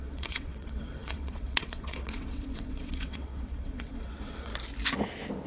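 Self-fusing silicone repair tape being peeled from its roll and clear plastic liner and wrapped around a metal shower hose: a string of small crackles and crinkles.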